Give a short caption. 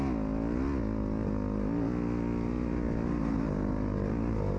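Dirt bike engine running steadily loud, its pitch rising and falling with the throttle.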